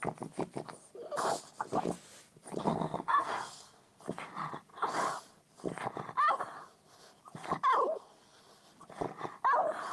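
French bulldog sniffing in repeated bursts, with several short, high squeaks that bend in pitch between them: a dog begging.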